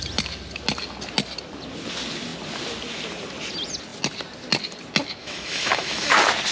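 Tent pegs being hammered into the ground with a mallet: three sharp strikes about half a second apart, a pause of a few seconds, then three more. Softer rustling follows near the end.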